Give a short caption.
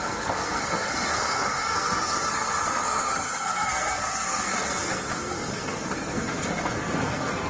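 Steam locomotive hauling a goods train of steel mineral wagons past, the wagon wheels clattering steadily over the rail joints.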